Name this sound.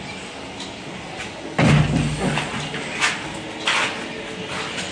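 thump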